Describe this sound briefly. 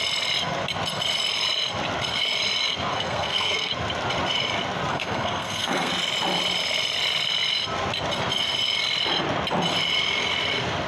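Woodworking power tool cutting wood.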